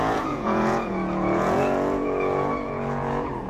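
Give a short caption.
Dodge Charger Hellcat's supercharged V8, with its muffler deleted, revving up and down over and over while doing donuts. Its rear tyres squeal in a steady high screech through most of it.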